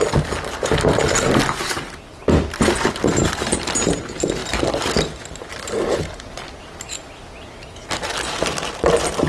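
Hands rummaging in a small plastic hardware bag and on cardboard: crinkly rustling and small scattered clicks and taps of loose metal bolts, the sharpest tap about two seconds in.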